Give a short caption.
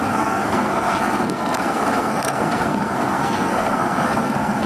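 Steady wind rushing over the microphone of a handlebar-mounted Cycliq Fly 12 bike camera, mixed with road noise from the moving bicycle.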